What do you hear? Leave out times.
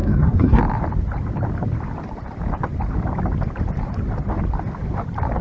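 Wind buffeting the microphone, a low rumble, with light water splashing and small knocks around a floating fishing raft.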